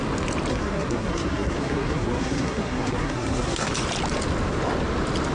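Mountain stream water rushing steadily, with a couple of brief knocks about four seconds in.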